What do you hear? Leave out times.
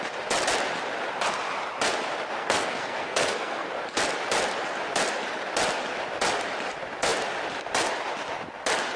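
Aerial fireworks going off in rapid volleys of bangs and crackle.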